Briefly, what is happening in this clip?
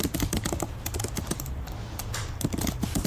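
Typing on a computer keyboard.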